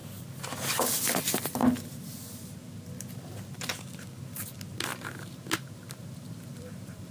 Playing With Bionics 2
binoculars, brush, fiddling, high-quality, hit, hits, metal, noise, objects, random, scrapes, taps, thumps, variable, voice